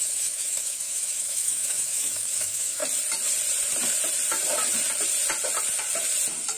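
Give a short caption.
Sliced onion frying in hot oil with whole spices in an aluminium pressure cooker: a steady high sizzle.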